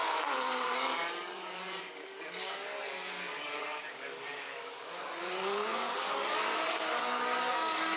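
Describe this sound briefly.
Several rallycross cars' engines revving hard on a dirt track, their pitch climbing and falling again and again with throttle and gear changes, the sounds of more than one car overlapping.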